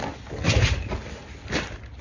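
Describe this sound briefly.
Someone handling things at close range: rustling and crinkling broken by scattered knocks and bumps.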